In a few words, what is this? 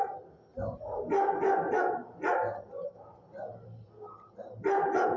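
dog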